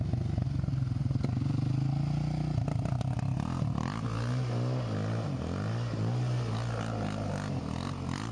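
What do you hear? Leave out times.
A 2009 Yamaha Raptor 700 ATV's single-cylinder four-stroke engine runs and revs up and down.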